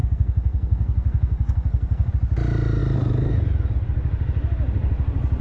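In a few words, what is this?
motorcycle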